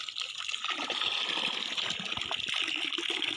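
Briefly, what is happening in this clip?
A stream of water pouring from a PVC pipe into a plastic jerry can, a steady splashing rush with brief dips.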